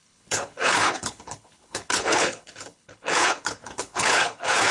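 Fingerboard wheels rolling back and forth across the ramps of a quarter-pipe set, in a series of short rolling passes, one after another.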